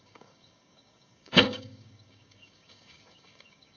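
Recurve bow loosed once about one and a half seconds in: a sharp snap of the released string followed by a brief low twang as the bow rings out.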